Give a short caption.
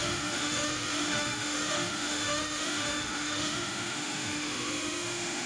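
Makita compact router spindle on a CNC machine running steadily as it mills 1/2-inch MDF, giving one constant whine over the hiss of cutting and of dust-collection suction through the brush dust shoe.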